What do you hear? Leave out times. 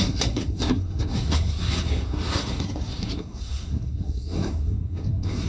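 Irregular clicking and scraping of a sewer inspection camera's push cable being fed down a drain line, over a steady low hum.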